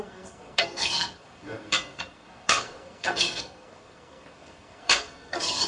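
Steel spoon scraping and knocking inside a steel kadai as thick curry gravy is scooped out into a serving bowl: a series of short metallic scrapes and clinks, with a pause about four seconds in.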